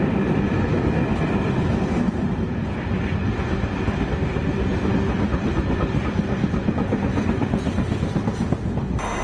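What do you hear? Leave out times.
Loaded freight wagons of a Class 66-hauled train rolling past at speed, their wheels clattering rhythmically on the rails.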